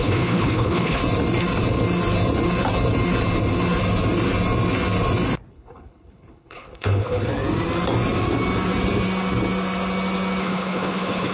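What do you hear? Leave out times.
Electric hand mixer running, its wire beaters mixing flour into thick cake batter and clicking against a glass bowl.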